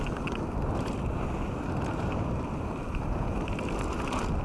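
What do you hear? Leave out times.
Canyon Strive 8.0 enduro mountain bike descending a gravel trail: a steady rush of wind buffeting the camera microphone and tyres rolling over gravel, with scattered clicks and rattles from the bike. It gets louder again later, as speed picks up.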